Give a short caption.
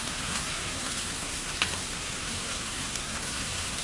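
Scattered sharp crackles and pops from an active lava flow and the vegetation it is burning, heard over a faint steady low rumble.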